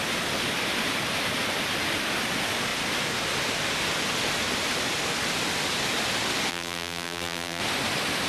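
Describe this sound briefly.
Muddy stream water rushing steadily over rock ledges and small cascades.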